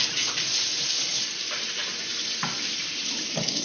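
Kitchen faucet running into a stainless steel sink while hands are washed under it, with small splashes; the water shuts off just before the end.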